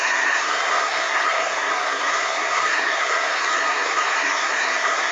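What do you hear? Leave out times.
Electric stand mixer running steadily at one speed, its beater whipping cake batter in a stainless steel bowl: an even motor whine with the whirr of the batter.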